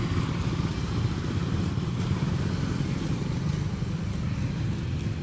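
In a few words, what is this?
vehicle engine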